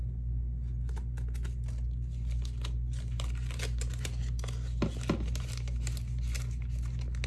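Paper bills and cash envelopes being handled, with irregular crinkling and rustling as the bills are slid into the envelopes. There are two soft knocks about five seconds in.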